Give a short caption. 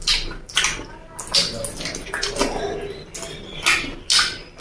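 Wet, irregular smacking and squelching clicks of a person chewing a mouthful of oily curry and rice with open lips, along with fingers squishing the gravy-soaked food.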